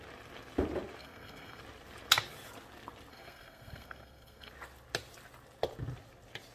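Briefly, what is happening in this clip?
Wooden spatula knocking and scraping against a metal wok as eggplant and bok choy are stirred in sauce, with irregular sharp taps over a faint steady sizzle of the simmering pan.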